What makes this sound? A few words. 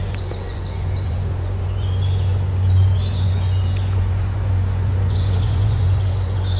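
lighter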